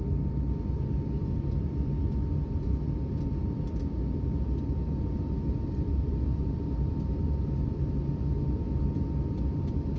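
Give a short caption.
Airbus A321neo cabin in the climb after takeoff: a steady, even drone of engines and airflow, deep and low-pitched, with a faint steady whine above it.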